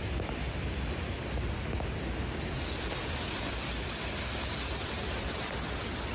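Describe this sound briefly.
Woodland ambience.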